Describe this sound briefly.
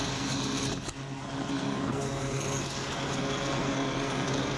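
30-inch walk-behind lawn mower running steadily while mowing.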